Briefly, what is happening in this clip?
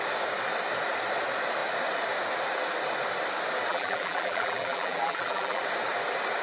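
Steady, loud white-noise hiss played to soothe a crying newborn.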